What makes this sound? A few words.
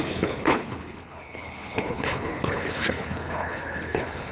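fireworks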